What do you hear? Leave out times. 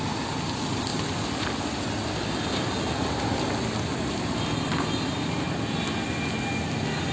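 Small Toyota hatchback moving off and driving slowly away across a dirt yard: a steady low engine rumble with tyre noise.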